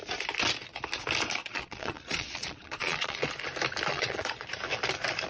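Diamond-painting tool-kit pouch crinkling and rustling as it is handled and opened, with many small irregular crackles and clicks.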